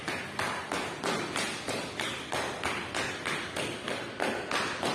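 Hands clapping and slapping in a steady dholak-style rhythm, about three sharp strokes a second, each fading briefly.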